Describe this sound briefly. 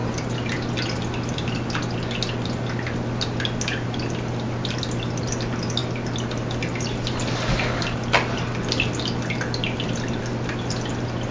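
Water dripping in irregular small ticks over a steady low hum.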